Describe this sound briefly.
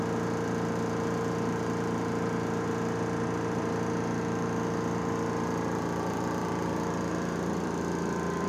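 A workshop machine's motor running with a steady hum.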